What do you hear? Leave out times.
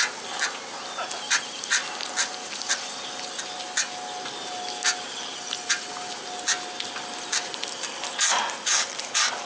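Irregular soft clicks and rustles close to the microphone, as a cat's fur and a stroking hand brush against it, over a faint steady hum.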